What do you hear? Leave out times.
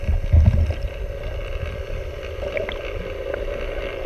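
Splashing and knocking as the camera goes into the sea.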